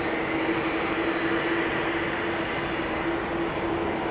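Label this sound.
jet airliner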